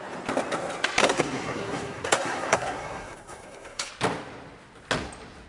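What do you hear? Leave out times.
Skateboard wheels rolling over a smooth hard floor in a tiled underpass, broken by many sharp clacks of the board popping and landing on tricks.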